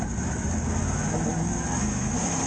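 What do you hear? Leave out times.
Dirt super late model race car's V8 engine running, first heard from outside as the car rolls along.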